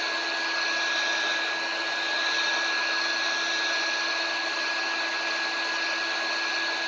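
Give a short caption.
Heat gun with a conical nozzle running steadily: the even rush of its fan and blowing air, with a constant thin whine over it.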